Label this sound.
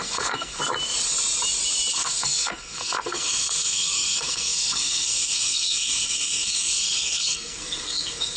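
wooden stool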